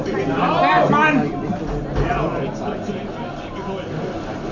St. Gallen (CH), theatre canteen, soccer game
european soccer championship: germany vs. poland. recorded june 7, 2008. - project: "hasenbrot - a private sound diary"